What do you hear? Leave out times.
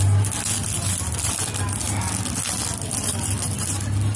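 Thin plastic bag crinkling in irregular crackles as it is handled and unwrapped from around a pair of earphones, over a steady low hum.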